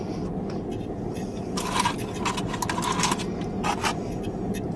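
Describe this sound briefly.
Fingers rustling through a paper-lined cardboard food box to pick out a cheese curd.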